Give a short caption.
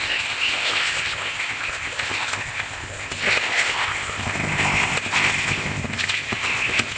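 Small waves lapping and gurgling against the shore and pilings, over a steady low rumble.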